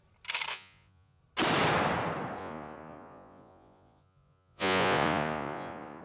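Two loud .458 Lott rifle shots about three seconds apart, each trailing off in a long echo, with a short handling noise about half a second before the first.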